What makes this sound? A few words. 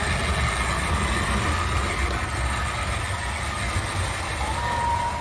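train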